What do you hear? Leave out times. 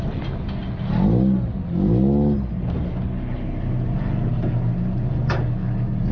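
Off-road buggy engine running.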